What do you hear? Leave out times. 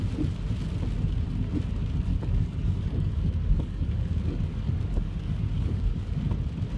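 Heavy rain falling on a car's roof and windshield, heard from inside the cabin while driving, mixed with a steady low rumble of road and tyre noise on the wet freeway. Many small raindrop ticks are scattered over the hiss.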